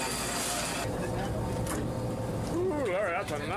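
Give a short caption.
Steady low drone of a fishing boat's machinery, with people's voices calling out over it several times without clear words.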